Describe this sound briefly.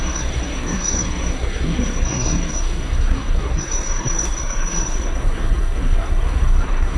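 Light rain hissing on a wet city street over a low rumble of traffic.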